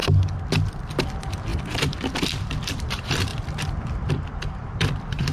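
Small hatchet chopping and chipping at a fallen pine log's lightning-scarred wood, a run of short, irregular knocks about two a second, opening up the resin-soaked fatwood.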